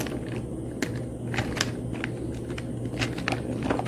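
Light clicks and clatter of coloring supplies being picked through and handled, a dozen or so scattered taps with the loudest near the end, over a low steady hum.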